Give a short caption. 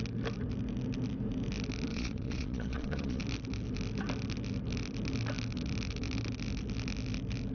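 Steady, loud rumble and wind noise of riding along a bumpy dirt road, picked up by a camera on the moving bike, with small rattles and clicks from the rough surface.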